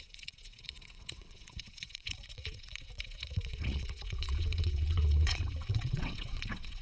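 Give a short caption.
Underwater sound of a scuba diver breathing through a regulator.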